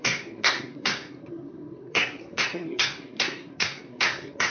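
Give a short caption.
Hand hammer striking a steel sheet over a round dishing tool held in a vise, forging it into a bowl.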